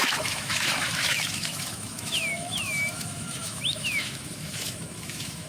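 Water splashes sharply just after the start, then sloshes more lightly as a person wades through shallow water. Four short, high, falling chirps from a small animal come in the middle, over a steady thin high-pitched whine.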